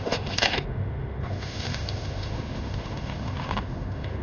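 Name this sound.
water pouring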